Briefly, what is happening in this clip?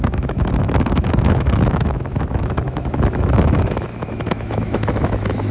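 Side-by-side utility vehicle's engine running as it is driven along a gravel road, its pitch rising and falling slowly with speed.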